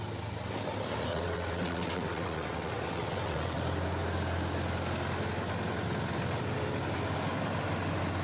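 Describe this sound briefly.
Sonalika DI 750 tractor's diesel engine pulling a fully loaded brick trolley, running steadily under the load with a strong low hum.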